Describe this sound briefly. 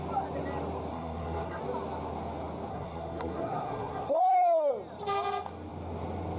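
Vehicle engines running steadily as cars and a light truck crawl through a hairpin bend, with faint voices behind.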